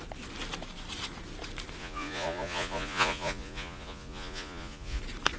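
A bulletproof fabric panel and its cover rustling and crinkling as the layers are handled and pulled apart by hand, with scattered small clicks.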